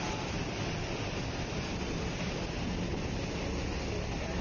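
Steady low rumble of a car ferry's machinery heard on its open upper deck, with wind buffeting the microphone.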